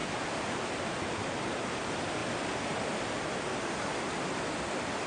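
Whitewater rapids rushing, a loud, steady noise of churning water with no breaks.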